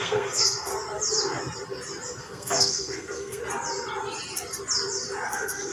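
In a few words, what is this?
bird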